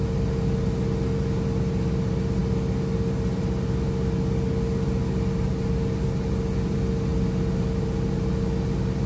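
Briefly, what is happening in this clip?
Heavy diesel semi-truck engine idling.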